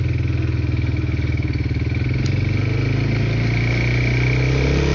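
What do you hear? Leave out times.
2008 Arctic Cat 250 ATV engine running hard at speed.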